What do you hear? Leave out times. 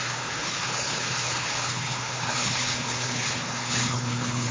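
ATR 72 turboprop engines and propellers running as the aircraft lines up and begins its takeoff roll: a steady low propeller hum under a broad rushing noise.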